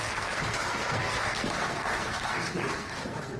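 Audience applauding, the clapping thinning out and dying away toward the end.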